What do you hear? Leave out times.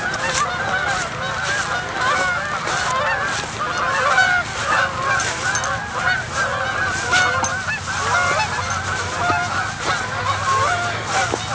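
A large flock of birds calling continuously: a dense, steady chatter of many short overlapping calls.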